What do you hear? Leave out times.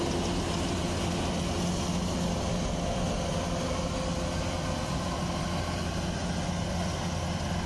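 Kubota DC-93G rice combine harvester running while harvesting, its diesel engine and threshing drives making a loud, steady mechanical drone.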